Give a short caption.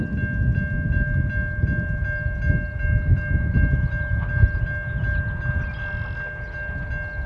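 Canadian National diesel freight locomotives approaching with a low rumble.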